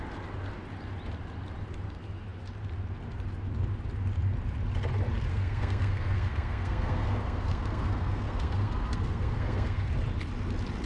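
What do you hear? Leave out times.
Wind buffeting a handlebar-mounted GoPro's microphone while riding a bicycle, with road and tyre noise underneath. It swells louder in two long stretches, and a couple of sharp clicks or rattles stand out.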